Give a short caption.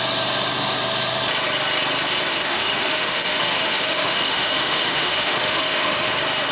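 Mahoe sawmill's engine running steadily under load while its slabbing attachment cuts a slab lengthwise through a log, a bright cutting hiss laid over the engine's steady note.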